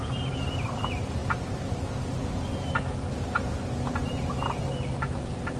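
Wild turkeys calling: a scattered string of short, sharp notes, one every half second to a second.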